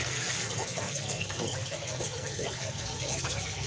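Steady rushing noise with a few faint small ticks over it.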